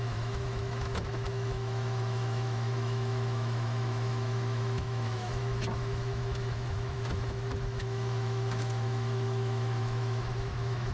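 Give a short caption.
Car crusher's engine and hydraulic pump running with a steady low drone, with a few sharp cracks as the load is pressed.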